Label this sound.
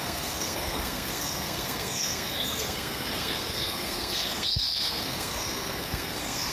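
bird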